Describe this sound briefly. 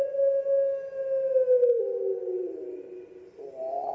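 Puter pelung (Barbary dove) cooing.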